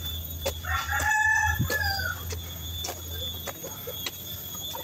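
A rooster crows once, a single call of just over a second that bends down in pitch at its end, about half a second in. Faint scattered clicks and a low steady rumble lie underneath.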